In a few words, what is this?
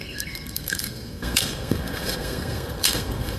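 snapping sticks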